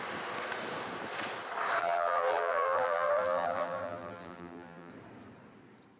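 Large Chevrolet SUV driving in reverse, then its tyres squealing loudly for about a second and a half, starting about one and a half seconds in, as it spins through a reverse 180 (J-turn). The sound then fades away.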